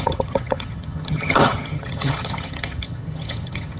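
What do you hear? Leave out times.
Thin clear plastic bag crinkling as it is handled and pulled open to free a small toy ball.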